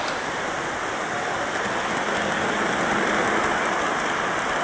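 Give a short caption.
Model trains running on layout track.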